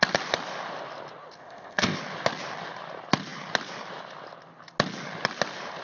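A brief shouted word of command, then a ragged string of about ten shots from .303 Lee-Enfield rifles fired by a section of soldiers, at uneven intervals and in clusters. Each shot trails off into a long echo.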